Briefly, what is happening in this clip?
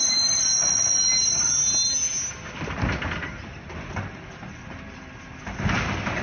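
Labrie Automizer side-loader on a 2018 Peterbilt 520 garbage truck dumping a cart, with several bangs and the engine revving up and down as it works the arm's hydraulics.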